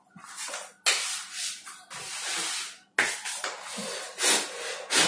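Rubbing and scraping as a 2.1 home theater's subwoofer cabinet is gripped and slid round on a tabletop. It starts abruptly about half a second in, with a brief break about two and a half seconds in before it resumes.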